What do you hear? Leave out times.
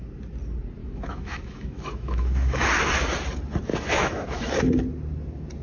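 Hands opening and handling a small cardboard box and its packaging: scraping and rustling with scattered clicks and knocks.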